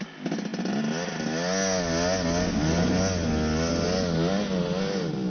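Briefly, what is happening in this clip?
Dirt bike engine revving hard, its pitch rising and falling as the bike climbs a steep, rocky hill.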